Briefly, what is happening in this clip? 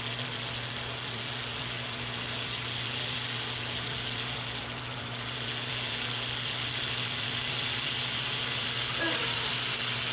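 Handheld laser cleaner stripping zinc coating from a metal bar: a steady high hissing buzz over a constant low hum from the machine.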